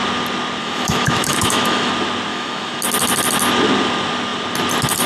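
Computer keyboard and mouse clicking in three short bursts as a new value is typed in, the middle burst a quick, even run of ticks.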